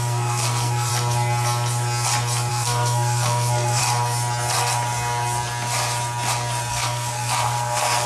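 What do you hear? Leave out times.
Corded Wahl electric hair clippers running steadily, with short crackling rasps each time the blades pass through hair in repeated strokes.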